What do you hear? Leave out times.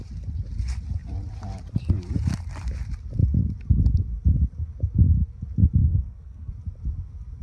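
Low rumbling and bumping of a handheld phone's microphone being moved about.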